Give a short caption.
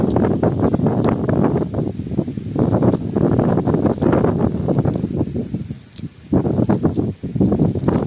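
Wind buffeting the microphone, a continuous rough rumble with rustling and scattered light clicks.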